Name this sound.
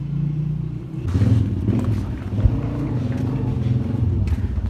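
vehicle engine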